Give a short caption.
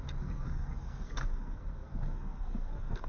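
Car interior driving noise picked up by dashcams: low engine and road rumble.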